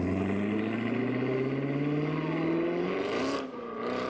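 C7 Chevrolet Corvette's V8 accelerating hard away, its engine note climbing steadily, breaking off briefly about three seconds in as it shifts up, then climbing again.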